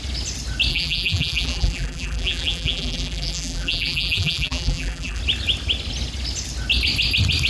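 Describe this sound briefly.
Songbirds singing in dense shrubbery.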